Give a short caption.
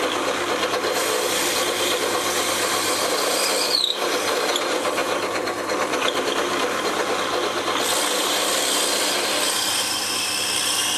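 An old benchtop drill press running steadily, its 9 mm bit boring down into a laminated wooden cylinder: a motor hum under the scraping of the bit cutting wood, with a few brief high squeaks.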